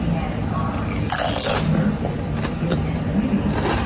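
A crunchy bite into a ridged Ruffles potato chip a little over a second in, lasting about half a second, followed by quieter chewing.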